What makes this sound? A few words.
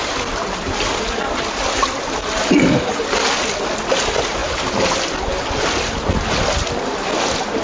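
wading footsteps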